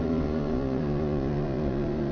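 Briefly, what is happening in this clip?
Yamaha R1 sportbike's inline-four engine running on the road, revs climbing and falling as the rider accelerates and shifts.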